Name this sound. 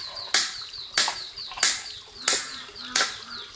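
kitchen utensil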